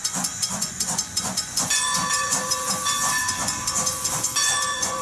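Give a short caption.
A steam locomotive working hard toward the listener, its exhaust beating out a rhythm that quickens and grows louder as it nears.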